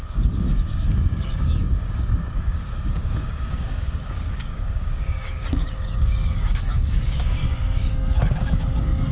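Wind buffeting the microphone in a loud, steady rumble, with the thin, steady whine of a small electric model-aircraft motor and propeller flying overhead.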